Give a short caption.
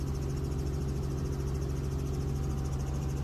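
Helicopter engine and rotor noise heard from inside the cabin in flight: a loud, steady, deep drone.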